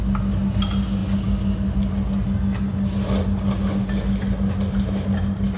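Kimchi ramen noodles being slurped, with a longer hissy slurp about three seconds in and a light click near the start, over a steady low hum.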